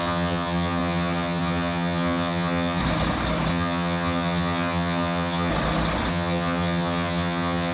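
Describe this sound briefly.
Three-axle dump truck's diesel engine running at a steady idle, powering the hydraulics as the front-mounted tipping cylinder lowers the dump body.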